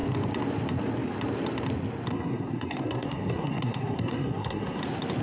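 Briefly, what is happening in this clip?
A mountain bike being ridden, with a stream of irregular clicks and creaks over a steady road hiss. The rider puts the creaking down to faulty gear shifting and to water and dust in the rear suspension.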